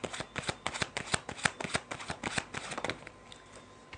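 A deck of playing cards shuffled by hand: a rapid run of crisp card clicks and flutters for about three seconds, then it stops.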